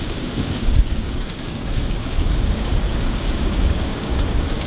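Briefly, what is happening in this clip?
Thunderstorm: steady rain with thunder rumbling.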